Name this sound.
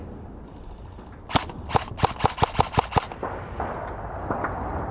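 airsoft gun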